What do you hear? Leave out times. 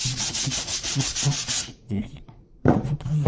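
Hand sanding of a reconstituted walnut wood veneer panel with a sanding block: rapid back-and-forth rubbing strokes in two long bouts.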